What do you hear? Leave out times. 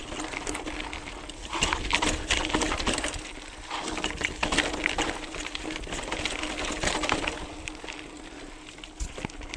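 Mountain bike descending a rocky dirt trail: tyres rolling and crunching over loose stones, the bike rattling and clattering over bumps, with the rear freehub buzzing steadily as it coasts.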